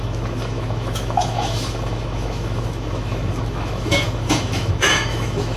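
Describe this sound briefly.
Kitchen utensil clinking and scraping against pots and dishes as cooked beef is moved into another vessel: scattered light clinks.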